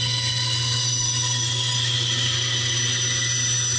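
Grizzly G0555X 14-inch band saw cutting through a pine board: a loud, high cutting hiss with a faint steady whine, over the steady hum of the saw's motor.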